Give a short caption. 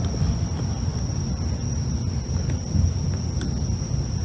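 A cat eating dry kibble from a bowl.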